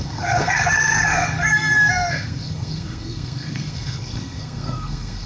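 A rooster crowing once, a single call of about two seconds starting about half a second in.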